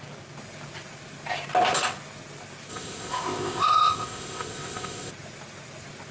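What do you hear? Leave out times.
Kitchen pots, pans and utensils knocking and clinking now and then, about six separate short clatters spread out.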